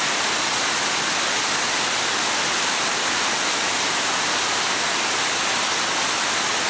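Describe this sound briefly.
River rapids: whitewater rushing loudly and steadily over rocks.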